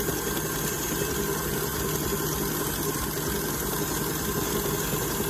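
KitchenAid Artisan stand mixer motor running steadily with a constant hum, its wire whisk beating thick marshmallow mixture in a stainless steel bowl.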